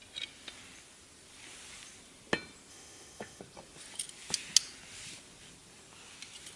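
Metal tongs setting lit charcoal briquettes onto a cast-iron Dutch oven lid: irregular clinks and light knocks of tongs and coals on the iron, two of them sharper and louder, about a third and just over halfway through.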